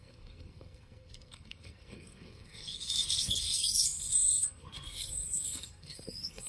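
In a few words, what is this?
langur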